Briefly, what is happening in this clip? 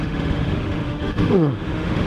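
2003 Honda CBR F4i's 600cc inline-four engine running at road speed under heavy wind and road rumble, its pitch rising and falling with the throttle.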